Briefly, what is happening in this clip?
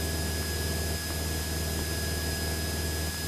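Cessna 172N Skyhawk's four-cylinder Lycoming engine and propeller droning steadily in cruise, with a thin steady high whine over it.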